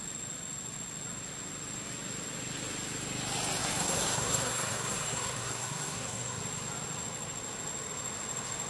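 A road vehicle driving past: its noise builds about two and a half seconds in, is loudest around the middle, and then fades.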